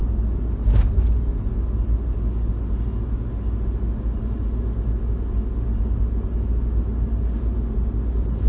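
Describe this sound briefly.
Engine and road noise inside a van's cabin as it climbs a looping mountain road, a steady low rumble with a few faint knocks.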